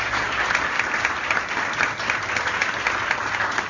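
A roomful of people applauding: many hands clapping in a dense, steady patter.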